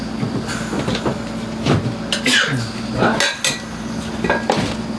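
Several sharp clinks and knocks of a kitchen knife and stainless steel pots as quince is cut and the pieces are handled at the pot, over a steady low hum.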